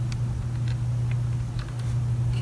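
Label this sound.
clutch holder tool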